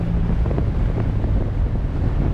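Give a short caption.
Motorbike engine running on the move, its pitch rising and falling repeatedly as the throttle opens and closes, under a steady rush of wind over the microphone.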